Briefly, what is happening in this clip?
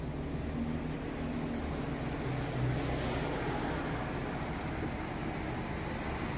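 Mercedes-Benz O345K articulated bus's OM447hLA diesel engine running, with a blown exhaust, its pitch drifting slowly up and down.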